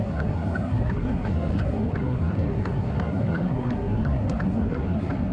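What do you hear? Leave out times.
Steady engine and road rumble inside a semi truck's cab.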